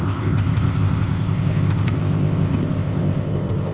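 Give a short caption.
Ferrari 360 Modena's flat-plane V8 running at low revs as the car pulls slowly away.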